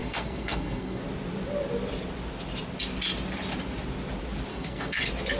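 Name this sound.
clicks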